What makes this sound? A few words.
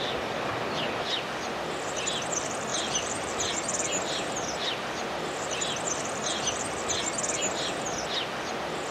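house sparrow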